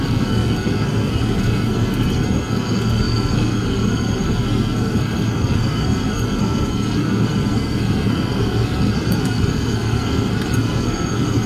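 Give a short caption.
Cessna 340's twin piston engines and propellers heard from inside the cockpit during the landing rollout.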